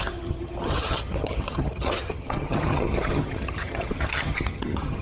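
Close-miked eating sounds of soft cream sponge cake: wet mouth clicks and smacks as it is chewed, many short sharp clicks throughout.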